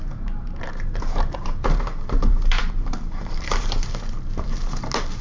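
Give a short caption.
Hockey card packs and a cardboard blaster box being torn and crinkled open by hand, with cards shuffled and handled, in scattered short bursts.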